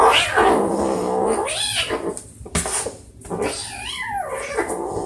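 Kitten growling and yowling at another cat in two long, drawn-out cries whose pitch rises and falls, the second one shorter; a defensive warning.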